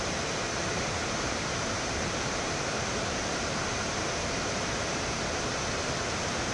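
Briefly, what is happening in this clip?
Steady rushing air noise in a Boeing 787-8 flight deck during the climb after takeoff.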